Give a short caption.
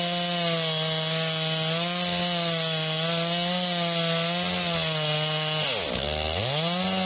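Stihl MS660 two-stroke chainsaw cutting through a teak log.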